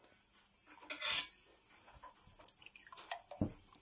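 Glassware handled on a stone countertop: a loud, brief scraping knock about a second in, then a few light clinks and a dull knock as a glass pitcher is brought to a drinking glass.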